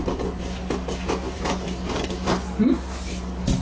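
Scissors cutting through paper pattern, a run of small irregular snips and paper crinkles, with one sharper click shortly before the end.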